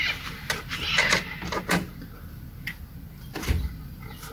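A few sharp clicks and light knocks from toggle latches and the frame of a camper trailer's solar panel as it is unlatched and handled, the sharpest click about two seconds in.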